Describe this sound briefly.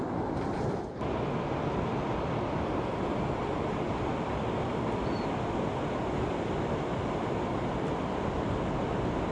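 Steady rushing of fast river water and surf over rocks, mixed with wind on the microphone.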